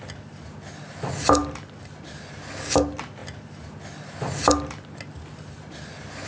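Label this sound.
knife chopping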